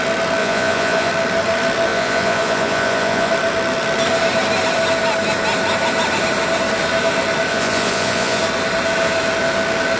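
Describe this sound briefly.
Laser engraver running as it engraves a pumpkin.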